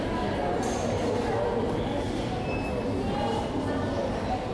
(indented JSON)
{
  "title": "Vilnius Airport, Rodūnios kl., Vilnius, Lithuania - Vilnius Airport terminal",
  "date": "2018-08-09 10:42:00",
  "description": "Basic airport terminal noise, people walking with baggage, talking. Airport announcements.\nRecorded with Zoom H2n, 2CH, handheld.",
  "latitude": "54.64",
  "longitude": "25.28",
  "altitude": "190",
  "timezone": "Europe/Vilnius"
}